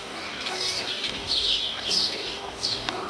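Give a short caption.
Small birds chirping, many short high chirps in quick, uneven succession, over a faint steady hum.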